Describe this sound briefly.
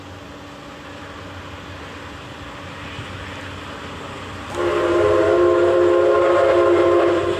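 C61 steam locomotive approaching, growing louder.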